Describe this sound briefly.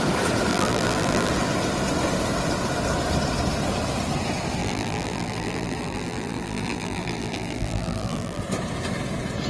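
Fendt 412 tractor's diesel engine running steadily under load while it pulls a Claas Rollant 255 round baler through a hay windrow, the baler's pick-up and rotor cutter running.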